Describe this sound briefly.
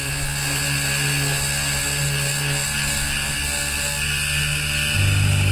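Blade mCP X micro collective-pitch RC helicopter in flight, heard close up from a camera carried on it. Its electric motors give a loud, steady high whine over a low rotor hum.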